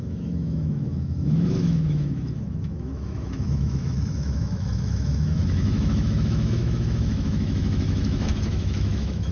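Demolition derby car's engine running loud and rough, revving up and dropping back several times: near the start, about one and a half seconds in, and again near the end as the car manoeuvres.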